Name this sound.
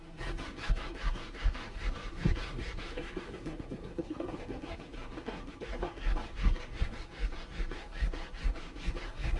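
sanding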